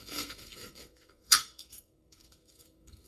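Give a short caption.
A table knife sawing through toast and scraping on a plate.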